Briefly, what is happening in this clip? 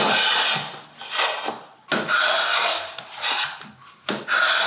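Hand-tool woodworking: a few separate hand-plane strokes on wood.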